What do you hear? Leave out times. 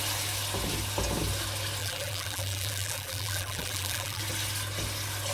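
Milk hitting a pan of hot ghee and sugar, sizzling and bubbling with a steady hiss as a milk-based sugar syrup starts to cook.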